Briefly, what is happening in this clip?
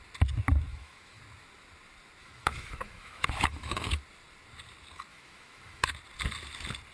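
Whitewater rapids rushing steadily, broken by irregular bursts of splashing and knocks against the kayak-mounted camera.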